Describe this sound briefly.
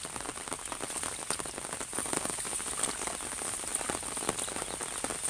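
Rain falling on an open fabric umbrella held overhead and on the rice paddy around it: a steady rain hiss with many irregular sharp drop taps on the canopy.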